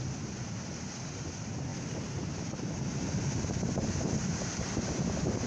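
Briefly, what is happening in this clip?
Sea waves breaking and washing onto the shore, with wind rumbling on the microphone.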